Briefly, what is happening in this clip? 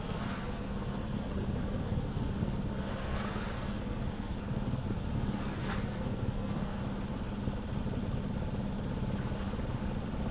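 A sailboat's auxiliary engine running steadily under power in a calm, with a constant low hum. Now and then a faint wash of water is heard along the hull.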